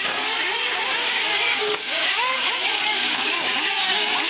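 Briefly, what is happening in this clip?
Several nitro RC buggies' small two-stroke glow engines screaming at high revs and dropping off through the corners, their overlapping whines sliding up and down in pitch.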